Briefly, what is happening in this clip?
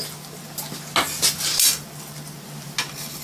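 Blacksmith's hand hammer striking red-hot flat bar steel on an anvil while rolling it into a cone. A few scattered blows come first.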